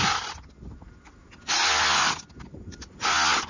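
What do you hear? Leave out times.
Ratchet tightening a battery terminal nut, in four short runs of rapid ratcheting with brief pauses between.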